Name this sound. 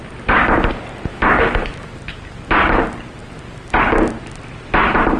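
revolver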